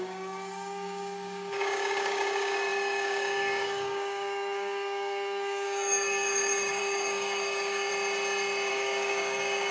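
High-speed air-cooled spindle motor of a CNC lock-hole milling machine whining at a steady high pitch, its pitch just finishing its rise as it reaches speed near the start. About one and a half seconds in it grows louder and rougher as the end mill starts cutting into the aluminium door profile.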